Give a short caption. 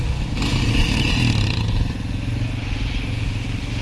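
Sport quad (ATV) engines running under throttle while riding across sand.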